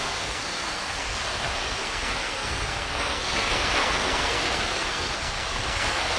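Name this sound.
ocean waves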